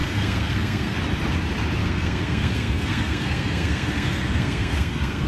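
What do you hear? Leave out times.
Electric freight train passing close by.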